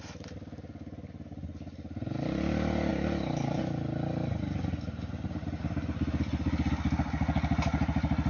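Yamaha TT-R125 dirt bike's single-cylinder four-stroke engine coming closer, growing louder about two and a half seconds in, its pitch rising and falling as the throttle is worked. It then runs with an even putter close by and cuts off abruptly near the end.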